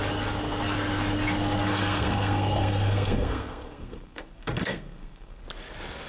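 White Knight C3A tumble dryer's motor and fan running with a steady hum, now turning on its replacement motor capacitor, then switched off about two and a half seconds in so the hum stops. A few sharp clicks follow, the loudest near the end.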